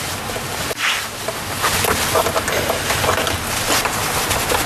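Small clicks and taps of a screwdriver and a small pin being worked into a door's mortise lock, with one sharper click about two seconds in.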